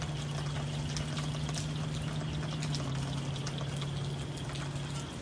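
Rain dripping and pattering close by, with many small scattered ticks over a hiss. Under it a steady low hum steps down in pitch about halfway through and stops near the end.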